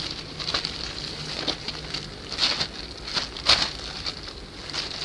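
Blue plastic sheet being handled, crinkling and rustling irregularly, with sharper crackles about a half, two and a half and three and a half seconds in.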